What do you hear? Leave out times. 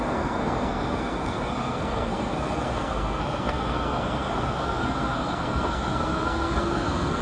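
South West Trains Class 450 Desiro electric multiple unit running in along the platform.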